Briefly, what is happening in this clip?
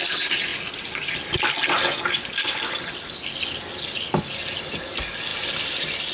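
Distilled water pouring in a stream from a large plastic jug into a stainless steel stock pot of grated soap scraps, splashing steadily.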